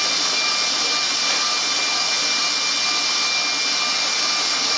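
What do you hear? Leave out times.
Electric stand mixer running steadily at speed, beating cookie dough, with a steady motor whine.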